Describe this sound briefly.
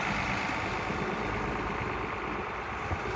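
John Deere farm tractor's diesel engine idling steadily.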